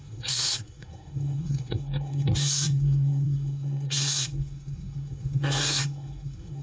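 Barn owlets giving rasping, hissing begging calls while being fed: four short hisses about a second and a half apart, over a steady low hum.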